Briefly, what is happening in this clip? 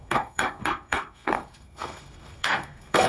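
Hand hammer striking hot steel on an anvil while forging a small leaf.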